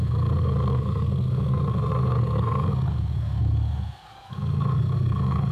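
Lion roaring: a long, deep roar that breaks off about four seconds in, followed half a second later by a second roar.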